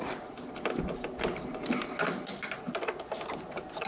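Light, irregular clicks and ticks of a screwdriver and small metal parts at a throttle body as the throttle position sensor's mounting screws are worked. The loudest cluster of clicks comes near the end.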